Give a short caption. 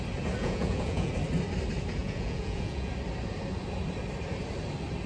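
Covered hopper cars of a Norfolk Southern freight train rolling past: a steady rumble of steel wheels on the rails, swelling slightly a couple of times.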